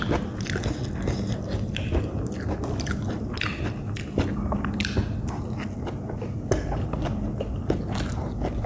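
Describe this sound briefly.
Close-miked eating sounds from a plate of masala Maggi instant noodles with peas.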